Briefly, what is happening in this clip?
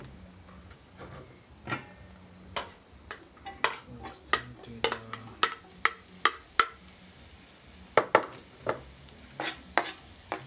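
Metal spoon clinking and scraping against a plate and a frying pan as sliced onions are pushed into hot oil and stirred, with some sizzling.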